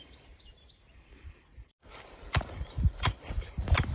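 Hammer blows on a wooden stake being driven into field soil: three sharp strikes in the second half, about two-thirds of a second apart, over wind noise on the microphone. A few faint bird chirps come in the quiet first half.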